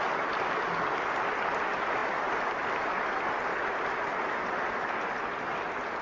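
Large audience applauding, a steady dense clapping that begins to taper off near the end.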